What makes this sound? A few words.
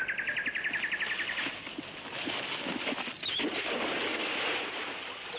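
water splashing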